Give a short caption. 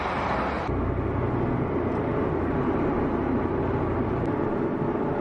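A large John Deere tractor's diesel engine running steadily as it drives out.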